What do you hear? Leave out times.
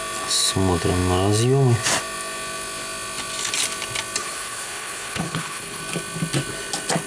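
Clicks and taps of small phone parts being handled.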